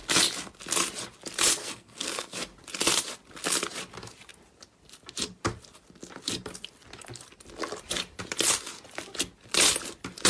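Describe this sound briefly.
Crunchy clear slime being pressed and squeezed by hand, giving dense runs of sharp crackling pops.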